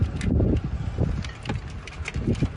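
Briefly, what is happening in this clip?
Wind buffeting the microphone in irregular low gusts, with a few light clicks and rustles from the engine-bay wiring harness being handled.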